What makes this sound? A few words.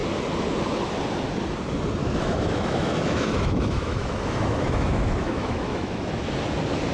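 ocean surf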